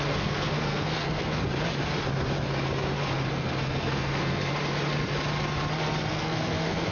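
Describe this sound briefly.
Suzuki GSX-R600 inline-four motorcycle engine powering an off-road buggy on the move, its revs climbing, easing off and climbing again as it drives, over a steady rush of noise.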